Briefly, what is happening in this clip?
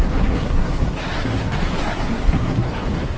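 Falcon 9 rocket's nine first-stage Merlin engines during liftoff and climb-out: a loud deep rumble.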